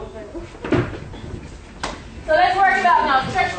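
A dull thump about half a second in as a dancer comes down out of a headstand onto a wooden studio floor, and a lighter knock a second later. Then women's voices talking.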